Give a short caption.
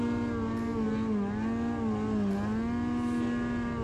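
Snowmobile engine under throttle, its pitch rising and falling again and again as the sled ploughs through deep powder.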